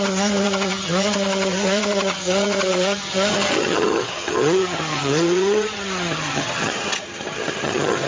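Moped engine running at steady high revs for about four seconds, then revved up and down several times.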